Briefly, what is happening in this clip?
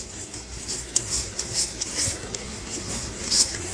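A cat licking and nibbling at a cheese cracker: a busy run of small wet clicks and crunches that grows denser as it goes.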